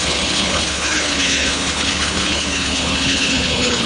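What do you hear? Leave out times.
Hand-held electric die grinder with a small bur carving into wood.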